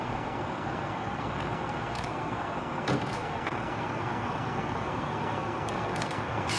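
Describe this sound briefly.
Utility bucket truck's engine running steadily to power the raised aerial lift.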